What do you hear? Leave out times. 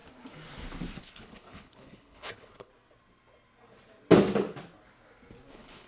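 Cardboard shipping cases being opened and handled: flaps and boxes scraping and knocking at irregular intervals.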